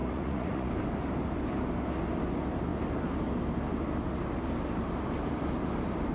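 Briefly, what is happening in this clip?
Steady, loud rumble of the car ferry Calanthe Okushiri's engines as it comes into harbour.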